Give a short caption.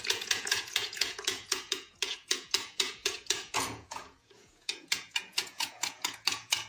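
Small wire whisk beating an egg-and-milk custard mixture in a plastic bowl.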